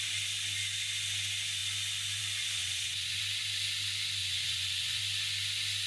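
Belt grinder running, its abrasive belt grinding a forged blade held flat against it: a steady hiss over the motor's low hum.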